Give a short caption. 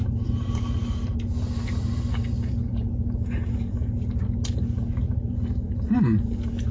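Chewing a big bite of a fried chicken sandwich, over a steady low hum in a truck cab.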